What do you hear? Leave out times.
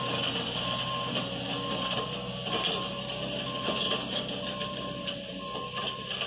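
Compact JCB telehandler's engine working as the machine reverses, dragging a Dura-Grader attachment through the dirt road, with soil and stones crunching and scraping under the toothed blade.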